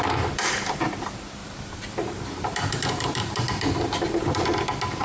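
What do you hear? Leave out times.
Fingers turning the knurled stylus-pressure dial on a turntable tonearm's counterweight.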